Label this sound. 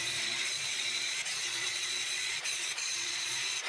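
angle grinder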